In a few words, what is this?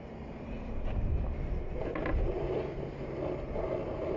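garden tool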